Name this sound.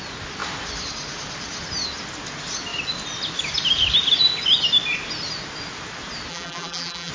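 songbird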